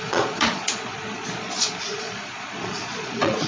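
A nonstick frying pan handled and set down on a gas stove's metal pan supports: a few sharp clinks and knocks, the loudest about half a second in, with fainter ones later, over a steady hiss.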